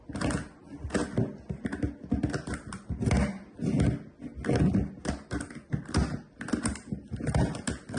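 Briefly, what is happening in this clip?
GAN Megaminx being turned one-handed.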